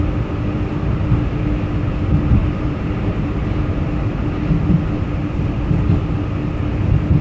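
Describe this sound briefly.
Hamburg U-Bahn DT4 metro train running, heard from inside the car: a steady rumble of wheels on track under a constant hum, with occasional knocks.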